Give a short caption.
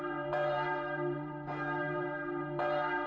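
Several church bells ringing together in a peal.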